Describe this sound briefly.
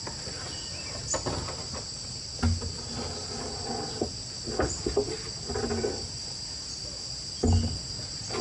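A steady, high-pitched chorus of insects ringing throughout.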